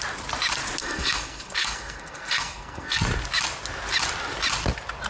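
Airsoft guns firing single shots in an exchange of fire: a series of sharp cracks, irregularly spaced at about two a second.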